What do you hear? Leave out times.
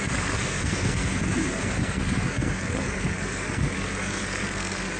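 Tractor engine running steadily as it pulls a sugarcane trash-stripping machine through the cane rows, gradually growing fainter.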